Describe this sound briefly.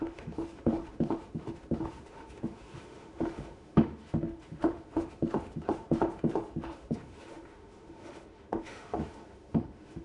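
Wooden spatula stirring and turning thick sweet potato fufu dough in a metal saucepan, the paste slapping and the spatula knocking against the pot.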